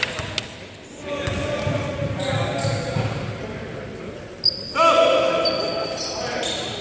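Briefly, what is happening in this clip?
A basketball dribbled on a hardwood gym floor, the bounces coming as repeated sharp strikes, with players' and spectators' voices echoing in the hall.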